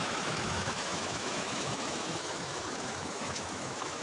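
Steady rushing of flowing stream water.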